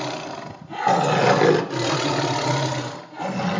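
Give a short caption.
A tiger roaring in several long, rough bouts.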